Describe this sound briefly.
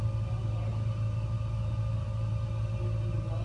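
Gas fireplace burning.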